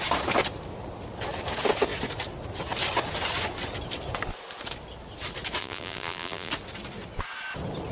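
A cloth rag rubbing and wiping across flat door panels in quick, uneven strokes, with a few light clicks as the panels are handled.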